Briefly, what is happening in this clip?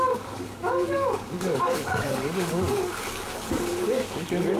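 Children's voices calling out as they play in a swimming pool.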